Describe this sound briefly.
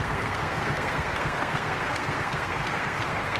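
Audience applauding, starting abruptly and holding steady.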